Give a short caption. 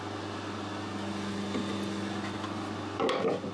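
Hand hacksaw cutting through a brass fitting held in a lathe chuck.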